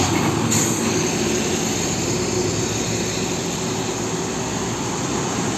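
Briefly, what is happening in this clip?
Highway traffic, trucks and other vehicles passing one after another.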